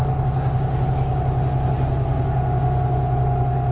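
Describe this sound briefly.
Inside the cabin of a 2008 New Flyer D35LF transit bus under way, its Cummins ISL diesel and Allison B400R automatic transmission making a steady, very rumbly low drone.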